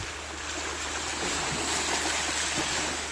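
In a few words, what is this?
waves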